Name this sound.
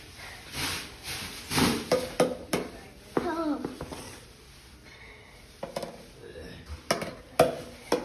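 paddle ball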